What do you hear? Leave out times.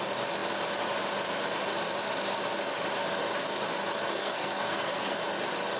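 A steady mechanical whirr and hiss.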